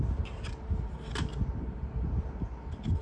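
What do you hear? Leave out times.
Handling noise from a disassembled weather alert radio's circuit board and plastic chassis being moved about by hand on a fleece blanket. Scattered small clicks and taps.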